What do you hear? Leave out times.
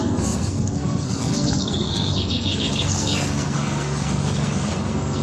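Electric motor and metal-geared drivetrain of a small-scale RC crawler (MN78 Cherokee XJ) whining steadily as it drives over gravel and sand.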